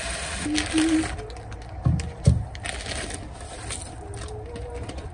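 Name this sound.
water pouring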